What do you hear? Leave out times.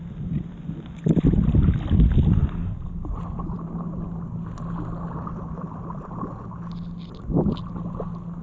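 Kayak paddle strokes, the blade dipping and splashing in the water.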